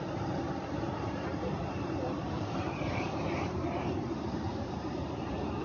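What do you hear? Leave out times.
Steady roar of a busy stir-fry kitchen: a commercial wok burner and extractor fan running, with voices in the background.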